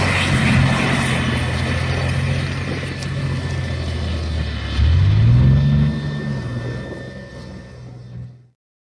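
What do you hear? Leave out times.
Merkava main battle tank's diesel engine running loud and low.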